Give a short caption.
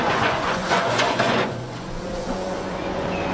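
Large tracked excavator running, its grapple handling armour boulders.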